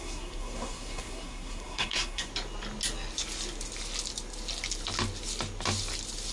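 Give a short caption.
A bare hand squishing and mashing steamed pumpkin with red sugar in a bowl: soft wet squelches with a few sharp clicks and knocks against the bowl.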